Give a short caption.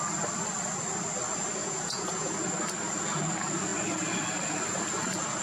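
Steady high-pitched insect drone from a chorus of insects, over a wash of background noise.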